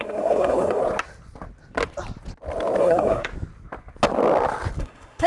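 Skateboard wheels rolling over brick paving in three stretches, with several sharp clacks in between, ending in a fall and a shout near the end.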